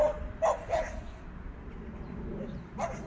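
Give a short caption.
Young border collie barking repeatedly in short bursts.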